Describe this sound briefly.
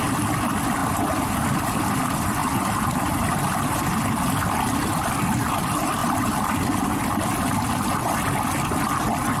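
Stream water rushing over rocks, a steady, unbroken rush.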